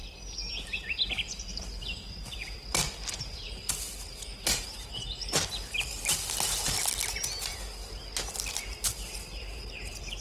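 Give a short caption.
Birch branches snapping and leaves rustling as someone climbs the tree.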